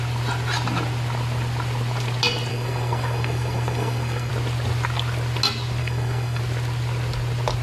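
A serving utensil knocking against a stainless-steel cooking pot while chicken is lifted out of the broth: three sharp clicks a few seconds apart and some lighter taps, over a steady low hum.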